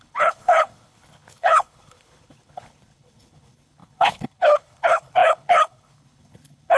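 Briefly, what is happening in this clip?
Beagle pups baying on a rabbit's scent: short, high yips and barks in quick clusters.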